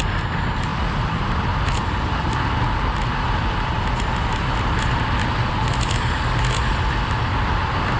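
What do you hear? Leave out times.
Wind rushing over the microphone of a bike-mounted action camera on a descent, a steady low rumble mixed with tyre noise on the asphalt. A few short clicks come and go over it.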